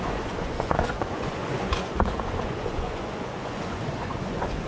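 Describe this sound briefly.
Sea waves surging against rocky shore.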